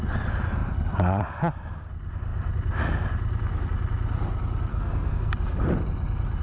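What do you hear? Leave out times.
Motorcycle engine running at low speed as the bike rolls off and rides slowly, picked up by a camera mounted on the handlebars.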